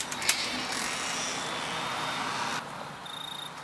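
A door being unlatched and opened: a few sharp clicks of the latch, then the door swinging with a rasping creak that stops suddenly near the three-second mark.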